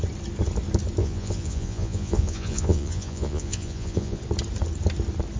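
Wood campfire burning: a steady low rush of flame under irregular sharp crackles and pops from the burning logs.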